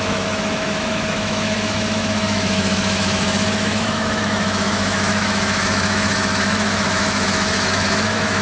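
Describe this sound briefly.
Diesel engines of a Caterpillar tracked excavator and a Fendt 930 Vario tractor running close by: a deep, even hum with a thin steady whine above it.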